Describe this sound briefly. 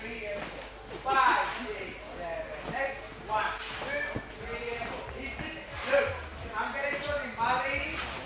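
People talking, voices coming and going in bursts, over a faint steady hum.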